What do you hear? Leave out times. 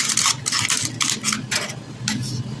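Small plastic spoon scraping and tapping against a paper cupcake liner as crumbly cookie dough is scooped and pressed into it.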